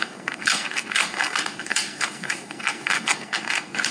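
YJ GuanPo 2x2 plastic speed cube being turned rapidly in the hands: a fast, irregular run of sharp plastic clicks, about five a second, as the layers snap round, kind of loud.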